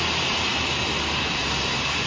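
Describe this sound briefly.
Jet Provost's Armstrong Siddeley Viper turbojet running steadily on the ground, a continuous high whine over a broad jet rush.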